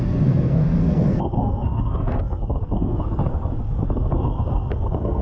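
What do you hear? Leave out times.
Wind buffeting an action camera's microphone on a fast road-bike descent: a loud, steady rush.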